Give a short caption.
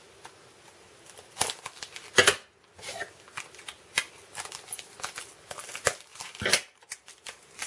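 Tape being peeled and torn off a taped-up stack of trading cards: irregular crinkling and crackling with short tearing rips, a few sharper rips standing out.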